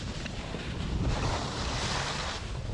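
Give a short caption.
Wind buffeting the camera microphone as a skier descends.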